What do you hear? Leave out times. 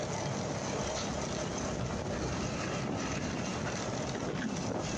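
Steady riding noise from a motorcycle moving through traffic at about 45 km/h: engine, road and wind rush.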